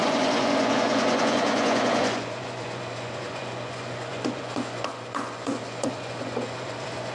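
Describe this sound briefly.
Kearney & Trecker horizontal milling machine running with a steady hum while a toothed slitting saw cuts into a CPVC plate, the cutting noise swelling loud in long stretches as the plate feeds through. A few sharp clicks sound in the quieter gaps between.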